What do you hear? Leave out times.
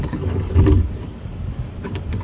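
Plastic phone mount being clamped onto a car's rearview mirror stem by hand: several clicks and knocks as the clamp and arm are handled.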